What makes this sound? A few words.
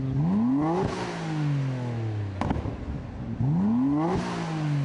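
car engine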